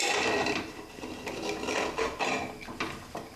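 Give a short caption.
Metal clanks and scrapes from an aluminium Hawkins pressure cooker being opened after its pressure has been released. The weight is lifted off the vent, and the lid is worked loose and taken out.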